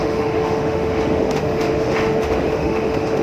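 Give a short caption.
A steady machine hum holding one constant pitch, with a few faint ticks of a pigeon pecking at feed pellets in a plastic feeder.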